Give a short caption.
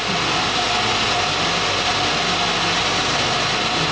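BR Standard Class 5 4-6-0 steam locomotive No. 73156: steam hissing.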